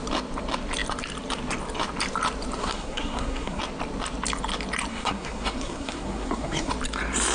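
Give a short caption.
Close-up eating of whole cooked prawns: shells cracking and peeling under the fingers, with biting and chewing.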